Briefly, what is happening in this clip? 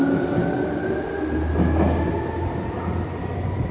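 Tokyo Metro Ginza Line subway train pulling out of the platform.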